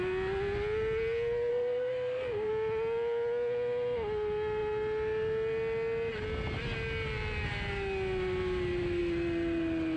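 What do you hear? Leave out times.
Racing 600 superbike engine heard from onboard, running hard at high revs.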